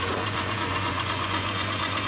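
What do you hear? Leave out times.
Boxford Model A lathe running under power crossfeed, with the lead screw turning. Its very noisy change-gear train gives a steady rapid clatter over a low hum.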